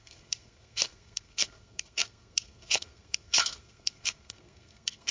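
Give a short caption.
A homemade firesteel (ferrocerium rod) struck again and again to throw sparks onto magnesium shavings, trying to light Esbit fuel tablets.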